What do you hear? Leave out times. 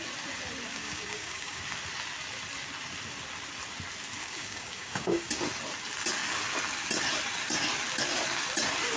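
Potato sticks and egg frying in a wok.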